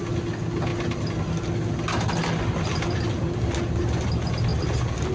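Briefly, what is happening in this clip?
Bus engine running steadily while driving, heard from the driver's cab, with road rumble and occasional light clicks and rattles.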